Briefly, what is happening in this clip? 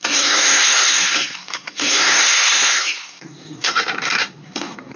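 A power tool running in repeated bursts.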